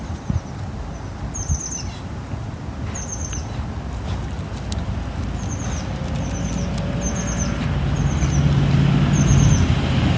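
A small songbird calling over and over, each call a quick run of three or four high chirps, repeating every second or two. Under it a low rumble and hum builds toward the end.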